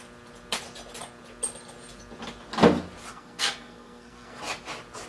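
Rummaging for a center drill: scattered clicks and knocks of small metal tools being handled, with a heavier knock about two and a half seconds in, over a faint steady hum.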